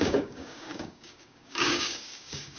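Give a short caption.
A cardboard shipping case being handled and lifted off a stack of shrink-wrapped trading-card boxes.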